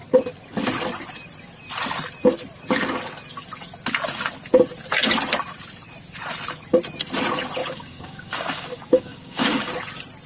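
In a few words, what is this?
canoe paddle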